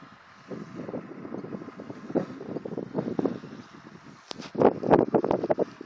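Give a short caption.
RC model airplane's motor and propeller buzzing as it flies past.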